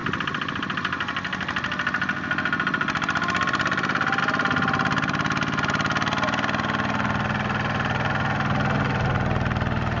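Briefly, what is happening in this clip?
Two-wheel walking tractor's single-cylinder diesel engine running steadily under load, hauling a loaded rice trailer on cage wheels through mud and stubble.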